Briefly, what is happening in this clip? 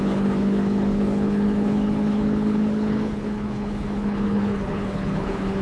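Car engine heard from inside the cabin under hard driving.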